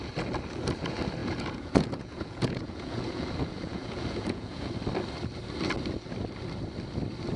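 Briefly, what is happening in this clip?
Dog sled running steadily along a snow trail: a continuous rushing noise of the sled moving over the snow, with wind on the microphone and a few sharp knocks.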